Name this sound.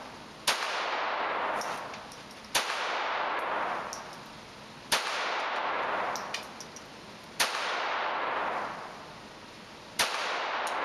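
pistol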